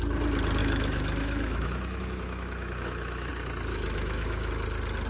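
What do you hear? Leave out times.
New Holland 3630 tractor's three-cylinder diesel engine running steadily as the tractor drives through wet mud pulling a tillage implement.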